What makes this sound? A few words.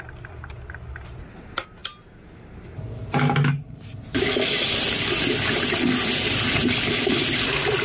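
tap water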